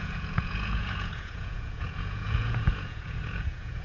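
Toyota LandCruiser 80 Series engine running under load as the four-wheel drive crawls up a muddy rutted slope, a steady low rumble. A single sharp knock about three seconds in.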